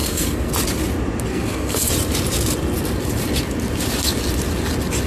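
Fingers pressing potting soil around a bok choy seedling in a thin clear plastic tray, giving soft rustles of leaves and soil and a few short crackles of the plastic, over a steady low rumble.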